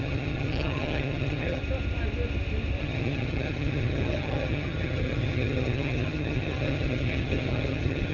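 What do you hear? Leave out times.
Rock-crawler buggy's engine idling steadily, with people talking and a laugh in the background.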